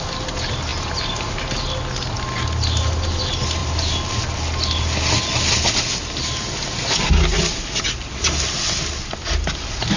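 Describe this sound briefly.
Four-week-old ferret kits feeding on a rabbit carcass: wet chewing, tearing and smacking with rustling in straw bedding, and a few short low thumps.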